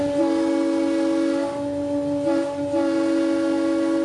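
An EMD GP9 diesel locomotive's air horn, heard loud from inside the cab, sounding a steady multi-note chord. It blows as two long blasts that nearly run together, with some notes dropping out briefly in the middle, and cuts off suddenly near the end.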